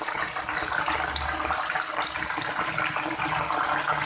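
Flour-coated chicken pieces frying in hot oil in a pan: a steady sizzle with many fine crackles.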